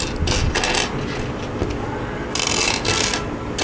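Small plastic Kre-O building bricks clicking and rattling against each other and the wooden tabletop as a hand sorts through loose pieces, in a few short bursts.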